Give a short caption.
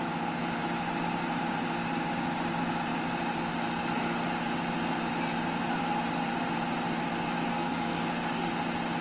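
The diesel engine of a SANY truck-mounted concrete pump running steadily, with a constant high tone over the engine drone.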